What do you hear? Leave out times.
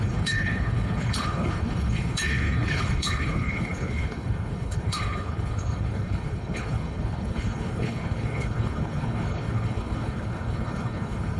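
Freight cars rolling past, wheels rumbling and clattering over the rail joints. The sound fades steadily as the train moves away.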